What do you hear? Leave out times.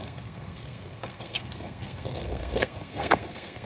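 Plastic drone propellers being handled and fitted by hand onto a DJI Matrice 4T's motors: a scattered series of sharp clicks and scrapes, over a low rumble of wind on the microphone.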